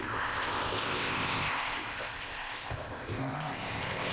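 Dromedary camel giving two low, steady moans, a short one about a second in and a longer one near the end: the warning sound of an irritated camel that wants to bite.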